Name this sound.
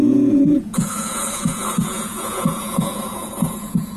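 heartbeat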